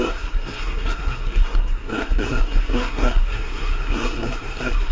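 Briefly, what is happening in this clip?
Dirt bike engine revving up and down repeatedly as it is ridden over rough, rocky trail, with frequent knocks and clatter from the bike over rocks.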